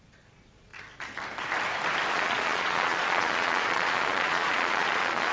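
Audience applause breaks out about half a second in, starting with a few scattered claps and then swelling quickly into full, steady clapping from a large crowd.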